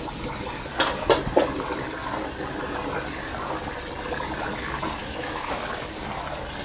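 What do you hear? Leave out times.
Soy milk splashing and gushing as it is ladled from a steel stockpot and poured into a large wok.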